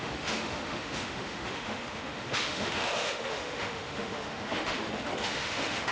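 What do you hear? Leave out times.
Freight train of tank wagons rolling past close by.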